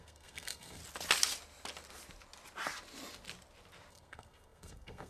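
Adhesive-backed truck cap seal strip being peeled from its paper backing and pressed onto the cap's edge: scattered rustling and crinkling of the backing, with a few sharp ticks, the sharpest about a second in.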